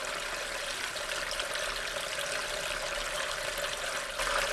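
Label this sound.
water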